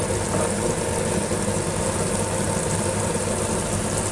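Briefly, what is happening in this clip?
Meatballs and sliced onions sizzling steadily as they fry in oil in a pan, with a few sharp clicks along the way.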